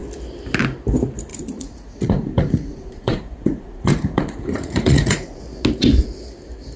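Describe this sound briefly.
A series of irregular small metallic clicks and taps as watchmaking tools handle and seat small parts of a Miyota 8215 watch movement.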